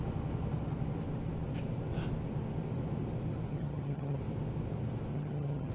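MAN NG 313 articulated bus heard from inside the passenger compartment, its engine running with a steady low drone.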